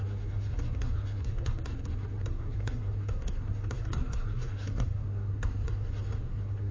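Stylus nib scratching and tapping on a graphics tablet in many short, quick strokes, going over the same area again and again, faint, over a steady low hum.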